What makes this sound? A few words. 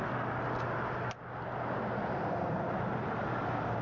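traffic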